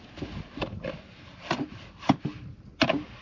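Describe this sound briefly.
Shovel mixing wet cement mortar in a steel wheelbarrow. The blade scrapes and knocks against the tray at an irregular pace, with the wet mix slapping and grinding.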